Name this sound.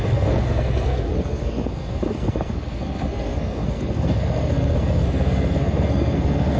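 vehicle engine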